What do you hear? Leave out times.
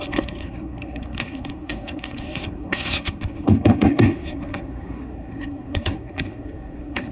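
Trading cards and a rigid plastic top loader being handled on a tabletop: scattered light clicks and rustles.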